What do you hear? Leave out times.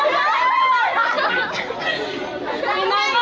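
A group of children and young people talking and shouting excitedly over one another, their voices high-pitched.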